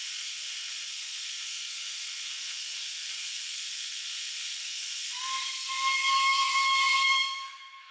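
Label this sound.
steam locomotive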